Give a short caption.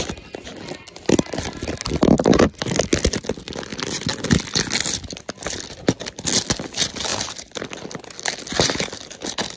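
Packaging being opened by hand: a small cardboard box and a foil wrapper cut, torn and crinkled, in irregular crackles and rustles.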